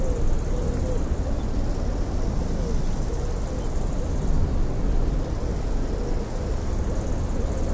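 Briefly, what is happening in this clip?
Steady low rumble of ocean surf breaking and washing, mixed with wind. A faint high hiss cuts in and out several times.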